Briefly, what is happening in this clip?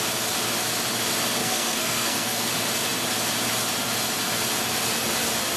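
Steady machine noise of a running Heidelberg SM 74 sheetfed offset printing press: an even hum with a constant airy hiss over it.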